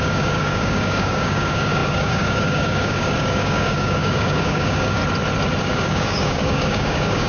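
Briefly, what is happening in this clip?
John Deere 5310 tractor-mounted paddy harvester running steadily: a heavy diesel engine drone with a constant high whine over it.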